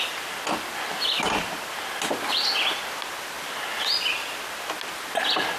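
Wild birds calling over a lake, short chirping calls repeated about once a second, with a few sharp clicks and knocks, the loudest about one and a half seconds in. No outboard motor running.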